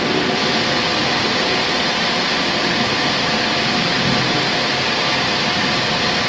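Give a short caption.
Steady background hiss with a faint hum of a few steady tones, like a fan running; no distinct clicks or knocks stand out.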